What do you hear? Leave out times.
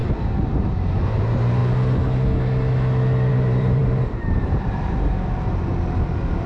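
Motor scooter engine running under way, its pitch rising and falling again and again as the throttle is opened and eased off.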